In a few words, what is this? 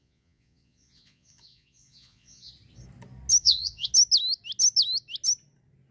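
tit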